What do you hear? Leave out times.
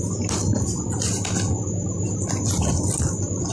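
Light scattered taps and knocks of clutch purses being handled and set down on top of one another, over a faint steady high-pitched whine.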